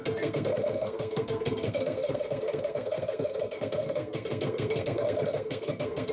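Fast Tahitian drumming: a rapid, even, rolling beat on wooden to'ere slit drums, starting abruptly and keeping a steady driving pace throughout.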